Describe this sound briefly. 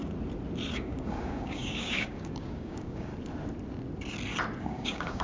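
Paint marker scratching across the rusty steel of a truck frame rail in about four short strokes as holes are marked, over a steady low shop rumble.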